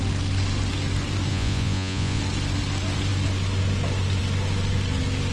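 Steady sizzling of noodles and vegetables stir-frying in a hot wok, over a constant low hum.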